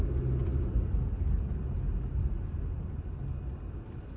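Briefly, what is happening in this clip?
Car engine and road rumble heard from inside the cabin while driving, the engine hum rising and falling with the throttle.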